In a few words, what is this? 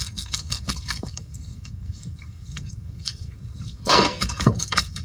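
handling noise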